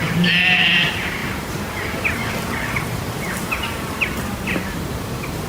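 A sheep bleats once about half a second in, a short wavering bleat, over faint scattered bird chirps.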